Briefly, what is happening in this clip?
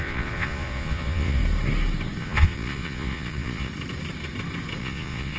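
Youth 90 cc ATV engine heard from the rider's helmet, its pitch rising and falling as it is throttled up and down.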